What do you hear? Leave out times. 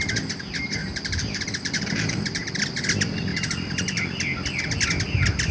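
Birds chirping.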